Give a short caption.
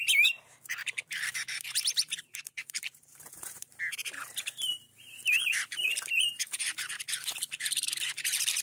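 Silver-eared mesia singing.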